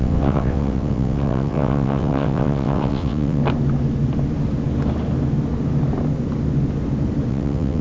definitely a panting super hot puppy crashed in the shade also...
zoomh4npro
NM, USA, 26 June 2018, 10:30